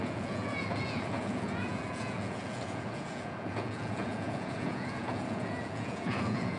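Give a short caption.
Loaded freight wagons rolling over a steel railway truss bridge: a steady rumble.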